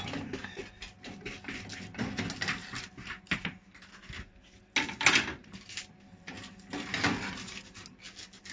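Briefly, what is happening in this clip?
Baking tray and kitchen utensils clattering as a tray of biscuits is taken out of the oven, with scattered knocks, clicks and scrapes.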